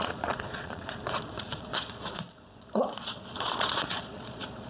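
A small dog tearing and chewing brown paper on carpet: scattered light rips and rustles of paper in short irregular bursts. About three seconds in there is a brief vocal sound, the loudest moment, just after a half-second drop to near silence.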